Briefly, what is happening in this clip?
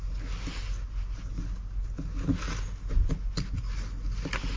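A snowmobile's diaphragm carburetor being taken apart by hand: scattered light clicks and taps of small metal parts, with faint scraping, over a steady low hum.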